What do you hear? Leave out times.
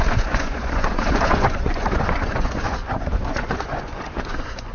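Mountain bike descending a dirt singletrack, heard from a camera on the rider: continuous wind buffeting on the microphone over the crunch of tyres on dirt and a steady clatter of the bike over rough ground.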